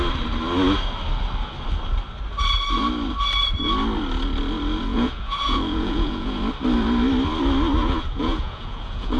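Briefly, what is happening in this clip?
Dirt bike engine revving up and down over and over.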